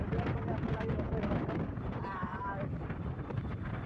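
Wind rushing over the microphone of a Suzuki scooter riding at about 55 km/h, with the scooter's engine and road noise underneath.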